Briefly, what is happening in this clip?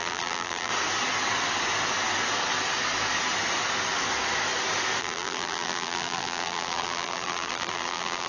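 Electric cold fogger running, its motor and blower giving a steady rushing noise with a faint hum, as it sprays a fog of treatment liquid.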